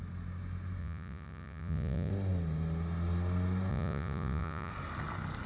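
Engine of a turbocharged Renault Super 5 accelerating. Its note rises about two seconds in, holds, then drops away as the driver comes off the throttle, over a steady low engine hum.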